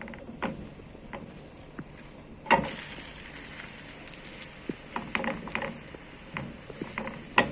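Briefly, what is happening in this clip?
Spatula scraping and tapping against a metal frying pan while loosening and lifting a thin egg pancake: a scatter of light clicks and scrapes.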